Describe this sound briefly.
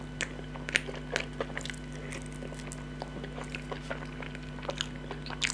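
Close-up chewing and biting of a chicken drumstick.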